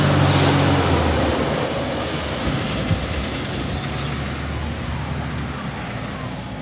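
Garbage truck's diesel engine running as the truck drives off, its hum fading steadily as it pulls away around a bend. A bird chirps once at the very end.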